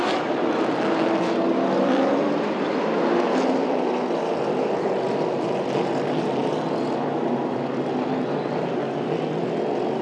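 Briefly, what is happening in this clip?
A pack of late model stock car V8 engines at full throttle, many engine notes rising and falling together as the field races through the turns.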